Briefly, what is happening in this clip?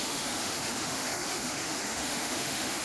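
Waterfall in full flow pouring over stepped rock ledges and rushing through a rocky stream: a steady, loud rush of water.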